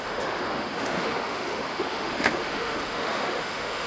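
Steady rushing of a small trout creek's flowing water, with one faint sharp click about two and a half seconds in.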